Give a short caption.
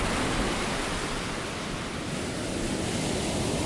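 Ocean surf: waves breaking and washing in with a continuous rush that swells and ebbs in three slow surges.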